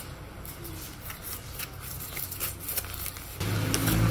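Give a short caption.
Crinkling and rustling of a packable backpack's thin, light fabric as it is pulled out of its stuff sack and handled.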